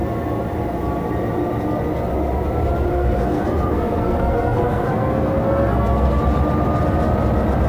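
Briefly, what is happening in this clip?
Class 66 diesel-electric locomotive heard from the cab while hauling a freight train, its two-stroke V12 diesel working harder.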